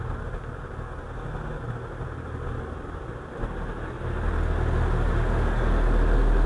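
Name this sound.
vehicle engine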